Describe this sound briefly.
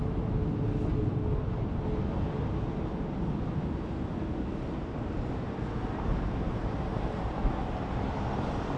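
City street traffic: a steady low rumble of passing vehicles.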